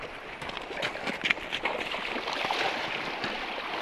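Fast river water rushing steadily, with a few short sharp clicks between about half a second and two seconds in.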